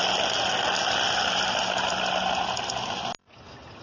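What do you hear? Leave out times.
HO-scale model freight cars rolling over track and a girder bridge, a steady clattering rattle of small wheels on rail.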